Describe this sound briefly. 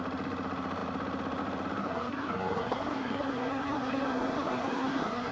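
Yamaha XT660Z Ténéré's single-cylinder engine running while riding at a steady pace.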